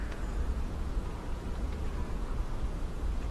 quiet winter forest ambience, crows